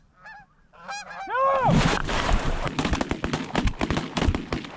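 Canada geese honking as they come in over decoys, then a rapid volley of shotgun blasts from several hunters, about a dozen shots in three seconds, starting about two seconds in.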